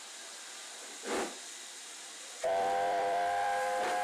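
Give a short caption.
Steam locomotive starting away: a steady hiss of steam escaping around its cylinders with two single exhaust chuffs.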